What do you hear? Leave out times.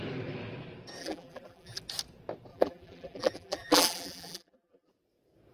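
Cordless power driver with a Torx bit running in several short bursts as it backs screws out of the plastic air filter housing. Between the bursts come sharp clicks and knocks as the tool and housing are handled.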